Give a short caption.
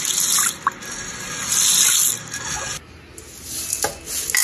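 Tap water running and splashing over red adzuki beans as they are rinsed in a bowl, in several short clips that cut in and out abruptly.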